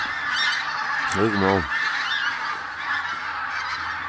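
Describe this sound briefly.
A large flock of geese honking continuously, many calls overlapping.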